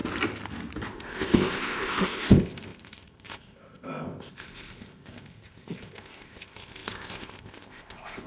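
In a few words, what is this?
plastic bag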